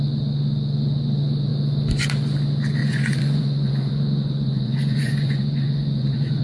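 A few light clicks and scrapes of a plastic butane utility lighter being handled, in two short clusters about two and five seconds in, over a steady low hum.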